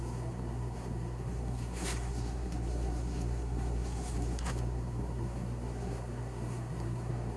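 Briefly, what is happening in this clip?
Steady low hum of room tone.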